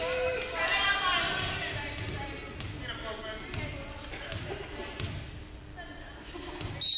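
Reverberant gymnasium with players' voices calling out and short knocks of a volleyball bouncing on the hardwood floor; near the end a short, loud referee's whistle blast signals the serve.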